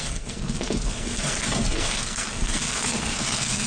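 Clear plastic shrink wrap crinkling and crackling as it is pulled and bunched off a box, a dense run of small crackles that grows busier from about one and a half seconds in.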